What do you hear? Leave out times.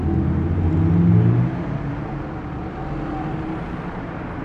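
Lamborghini Huracan Performante's V10 pulling away.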